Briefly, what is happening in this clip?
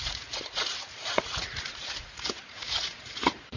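Aluminium foil crinkling and rustling with small sharp crackles as hands fold and press it tight around a piece of chicken.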